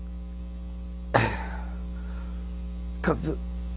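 Steady electrical mains hum from the sound system or recording chain, with one short, sharp sound about one and a half seconds in and a single brief spoken word near the end.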